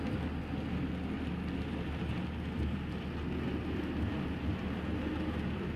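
Model goods train rolling along the layout track: a steady rumble and rattle of small wagon wheels on the rails, over a low hum.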